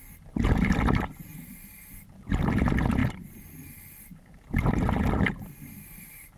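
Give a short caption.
Diver breathing underwater through a regulator.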